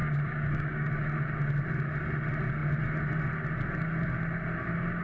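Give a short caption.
Ministock dirt-track race car's engine, heard from inside the cockpit, running hard around the track.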